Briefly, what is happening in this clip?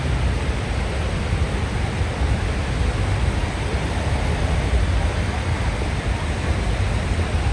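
Steady rushing of water from the Mirage lagoon's rock waterfalls, with wind rumbling on the microphone.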